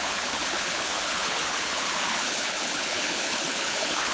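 A rocky mountain stream rushing over stones in shallow rapids: a steady, even rush of water.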